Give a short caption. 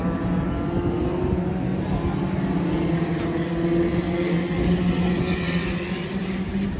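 A pack of Junior Rods, small hatchback oval racing cars, running hard around the track with several engines going at once.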